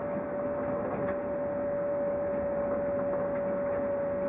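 Running noise inside a moving passenger train carriage: a steady rolling rumble with a constant whine over it and a few faint ticks.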